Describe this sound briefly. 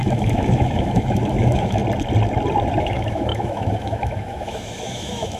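Scuba diver's exhaled air bubbling out of the regulator, a gurgling, bubbling rush.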